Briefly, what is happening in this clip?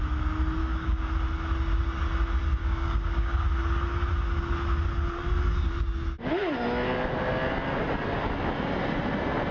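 Heavy wind buffeting on a helmet camera at freeway speed, with a sportbike's inline-four engine running underneath, its pitch climbing slowly in long rises.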